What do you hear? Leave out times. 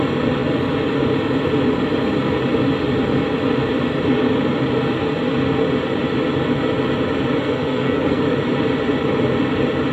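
Handheld butane canister torch burning with a steady rushing hiss as its flame heats the copper high-side pipe joint on a freezer compressor to unsolder it.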